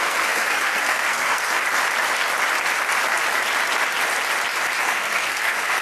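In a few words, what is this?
audience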